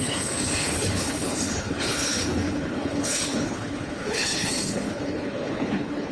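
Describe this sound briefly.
Long double-stack intermodal freight train rolling past with a steady rumble, its wheels giving off repeated high-pitched squeals that come and go throughout.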